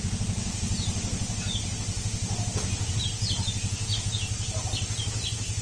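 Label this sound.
rooster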